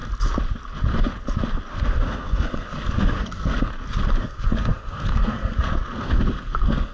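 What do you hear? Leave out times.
Footsteps crunching on a gravel road, with wind and handling noise rumbling on the microphone.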